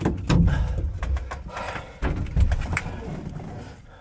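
Handling noise from a small camera being moved about inside a light aircraft's cockpit: irregular bumps, clicks and scrapes over a low rumble.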